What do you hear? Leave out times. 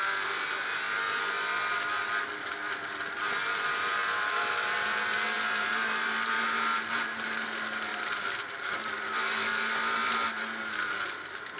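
Peugeot 306 rally car engine at full stage pace, heard from inside the cabin. The revs climb and drop again and again through gear changes and lifts, over steady road and tyre noise.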